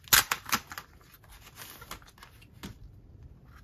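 Trading-card pack being opened by hand: a clear plastic wrapper and a paper envelope torn and pulled apart, with a few sharp crinkling rips in the first second, then softer rustling.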